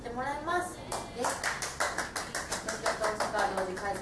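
Two people clapping their hands in quick applause, about five claps a second. It starts about a second in, after a woman's voice, and runs on with voices underneath.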